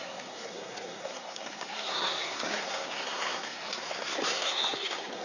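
Outdoor ambience: a steady faint hiss with scattered small clicks, and two brief high chirps about two and a half seconds apart.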